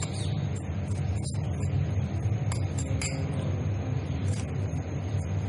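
Metal spoon stirring a dry sattu filling in a glass bowl, scraping and now and then clinking against the glass, a few separate clicks, over a steady low hum.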